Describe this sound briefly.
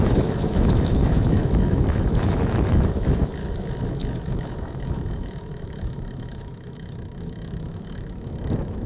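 Wind buffeting the microphone of a bicycle-mounted camera at riding speed, a steady low rumble.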